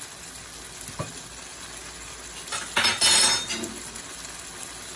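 A wooden spoon knocking and scraping against a frying pan of meatball sauce. There is a light knock about a second in and a longer scraping clatter around three seconds in.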